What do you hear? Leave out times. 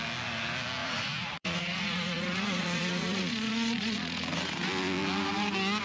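Classic motocross bikes racing.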